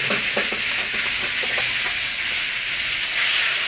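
Beef pieces sizzling in a steel wok over a gas flame, with a few light knocks in the first second. Near the end, water is poured into the hot wok and the hiss grows stronger as it steams, to simmer the meat until tender.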